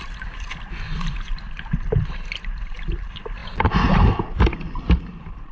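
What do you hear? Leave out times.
Sea water sloshing and splashing around a camera held at the surface by a swimmer.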